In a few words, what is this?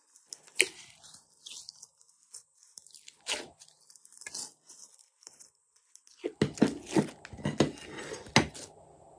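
slime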